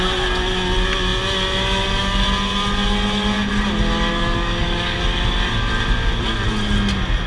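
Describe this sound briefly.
Mazda Miata race car's four-cylinder engine at race pace, heard from inside the stripped cockpit over wind and road noise.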